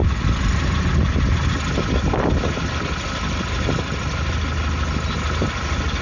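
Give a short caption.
Truck crane's engine idling steadily while it holds a suspended load.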